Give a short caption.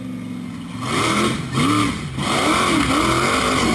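Rock bouncer buggy's engine revving hard as it climbs a steep dirt hill, its pitch rising and falling in waves as the throttle is worked.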